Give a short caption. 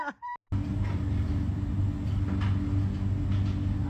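A steady low mechanical hum made of several held tones over a noisy haze.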